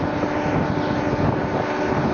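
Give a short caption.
BOSS railcar mover's diesel engine running steadily as the machine travels along the track, with a constant hum and some wind noise on the microphone.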